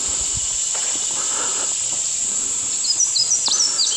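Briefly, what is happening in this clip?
Steady high-pitched drone of summer insects.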